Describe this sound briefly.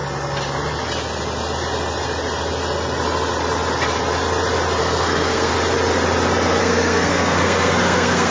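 John Deere 6900 tractor's 6.8-litre six-cylinder diesel engine running steadily as it pulls a heavy plough through hard soil.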